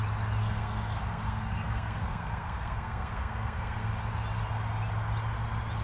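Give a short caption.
Outdoor ambience: a steady low hum under a haze of noise.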